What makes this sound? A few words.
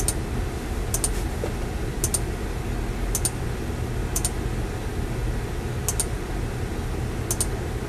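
computer mouse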